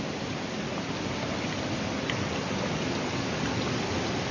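Steady hiss of water, even and unbroken, with no other clear event.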